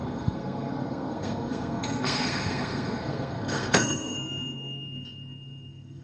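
A single bell ding about three and a half seconds in, ringing out and fading over about two seconds: the end-of-time bell of a countertop toaster oven's timer. Before it there is a brief rustling hiss, and the rest is faint room hum.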